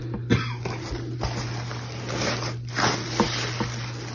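Soft rustling and scuffing of a plush fleece blanket being handled and shifted in a cardboard box packed with crinkle-cut paper shred, with a few faint taps.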